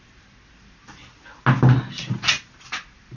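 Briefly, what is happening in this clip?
Handling noise.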